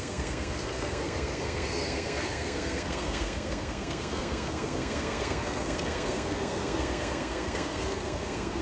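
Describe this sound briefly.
Freight cars of a long mixed manifest train (covered hoppers, boxcars and tank cars) rolling past. Their steel wheels run on the rails in a steady low rumble, with faint higher streaks here and there.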